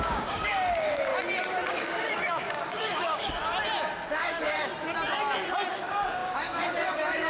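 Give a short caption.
Many voices shouting over one another throughout: the crowd and cornermen yelling during a kickboxing bout. Sharp smacks of kicks and punches landing cut through now and then.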